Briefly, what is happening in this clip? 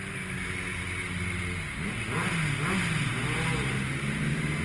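Vehicle engine running on a drive, with wind noise.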